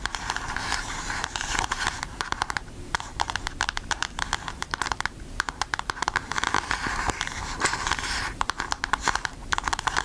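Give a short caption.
Long acrylic nails tapping and scratching on the front cover of an eyeshadow palette: a dense, rapid run of clicks and scrapes with a few brief pauses.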